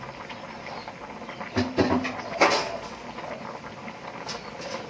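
A pot of curry boiling hard on a gas burner, a steady bubbling with a sharp knock about two and a half seconds in.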